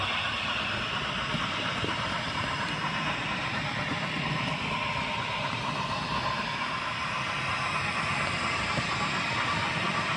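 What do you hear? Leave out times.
HO scale model train running along its track: a steady hiss and rumble of the motor and wheels, with a whine that slowly rises and falls in pitch.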